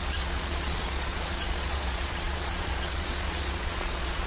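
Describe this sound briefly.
Beef karahi masala frying in a steel karahi: a steady sizzling hiss with small scattered pops.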